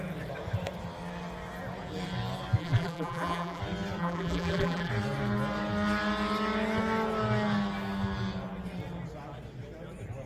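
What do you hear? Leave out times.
Engines of two 110-inch radio-controlled aerobatic biplanes running together, their pitch dipping and rising as the throttles change through the manoeuvres.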